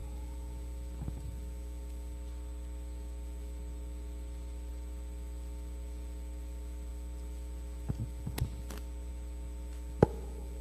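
Steady electrical mains hum through the church sound system, with a few light knocks and rustles from handling the handheld microphone and turning Bible pages; the sharpest knock comes near the end.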